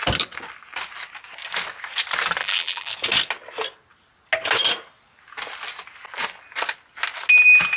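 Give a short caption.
Metal hand tools clinking and clattering as they are set down in a car boot.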